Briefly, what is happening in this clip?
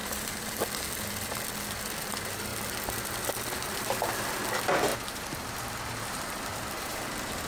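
Egg batter sizzling on a flat-top griddle inside square steel frames, a steady hiss over a low hum, with a few sharp clinks and scrapes of a steel ladle against the metal frame.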